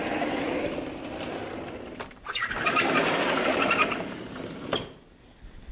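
Sliding chalkboard panels being pushed along their tracks: two runs of rumbling and rattling, the second louder and starting with a brief high squeak a little under two and a half seconds in.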